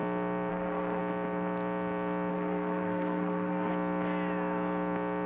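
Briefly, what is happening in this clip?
Steady electrical mains hum, a buzz made of many evenly stacked tones that holds level throughout.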